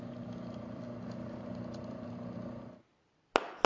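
Homemade wooden lathe running steadily, its belt-driven electric motor humming as it spins a keyless drill chuck on its shaft. The sound cuts off abruptly about three seconds in, and two sharp knocks follow near the end.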